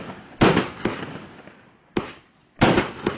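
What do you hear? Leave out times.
A 49-shot, 30 mm calibre Brocade War 49 firework cake firing.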